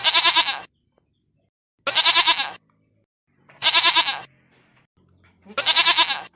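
A quick falling swoosh at the start, then a goat bleating four times, about two seconds apart, each bleat a short wavering cry.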